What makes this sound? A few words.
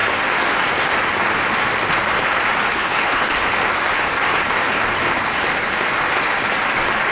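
applause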